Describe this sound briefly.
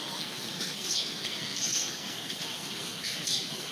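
Small birds chirping.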